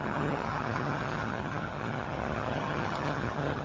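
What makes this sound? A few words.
wind noise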